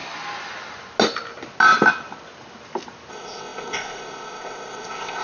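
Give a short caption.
Enamel pots and a drinking glass clinking against each other and being set down on the tabletop. There are a few light knocks.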